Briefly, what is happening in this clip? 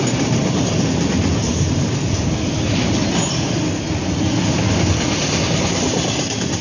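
Double-stack intermodal well cars rolling past close by, their steel wheels on the rails making a steady, loud running noise.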